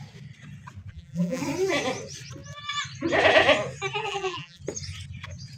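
Makhi Cheeni goats bleating: a few short calls starting about a second in, the loudest near the middle.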